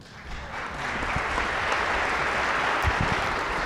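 Audience applauding, building up about half a second in and then holding steady.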